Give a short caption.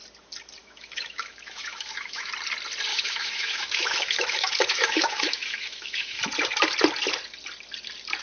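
Raw whole cow's milk poured from a plastic gallon jug into a stainless steel pot, a splashing pour that grows louder as the pot fills.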